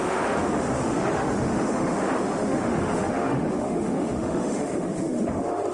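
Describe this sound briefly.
Steady wind rush on the microphone of a moving motorcycle, mixed with the motorcycle's engine and road noise.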